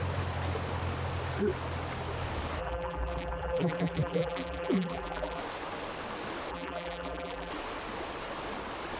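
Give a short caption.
Small mountain stream flowing steadily over rocks.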